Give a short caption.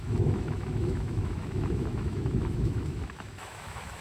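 Steady heavy rain with thunder rumbling low and long.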